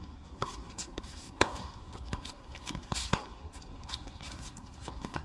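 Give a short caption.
Tennis balls struck by rackets and bouncing on a hard court during a doubles rally: sharp pops at irregular intervals. Brief calls from players come in between.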